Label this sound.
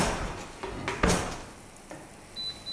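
frying food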